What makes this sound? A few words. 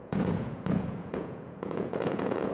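fireworks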